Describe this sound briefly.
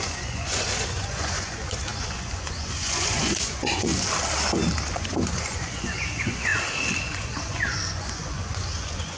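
Macaques moving over dry leaf litter and fallen branches.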